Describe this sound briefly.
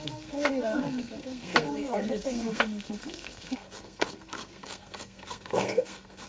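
Hands squishing and kneading wet minced chicken momo filling in a steel bowl: wet squelching and crackling.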